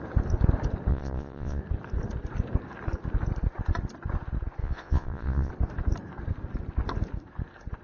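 Bicycle jolting over a bumpy dirt-and-gravel trail: a constant run of irregular knocks, thumps and rattles from the bike and the tyre rumble, with sharper clicks now and then.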